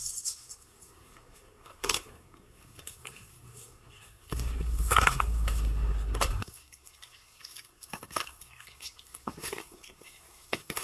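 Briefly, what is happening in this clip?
Water poured over peeled onions in a plastic colander.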